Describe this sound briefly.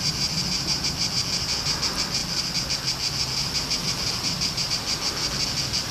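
Cicadas singing in a steady chorus, a high-pitched, rapidly pulsing drone.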